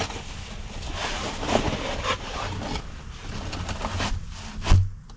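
A wooden plank door being opened and handled as someone goes through it: a run of knocks, scrapes and shuffling steps, with one heavy thump a little over four and a half seconds in.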